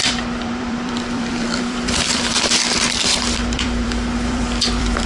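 Small charms and their packaging being handled: a light click, then a short stretch of crinkling about two seconds in, and a couple more light clicks, over a steady low hum.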